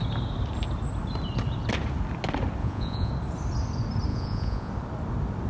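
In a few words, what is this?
footsteps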